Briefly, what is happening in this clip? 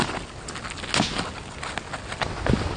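Dry twigs rustling and being snapped off by gloved hands.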